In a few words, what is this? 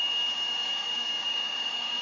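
bandsaw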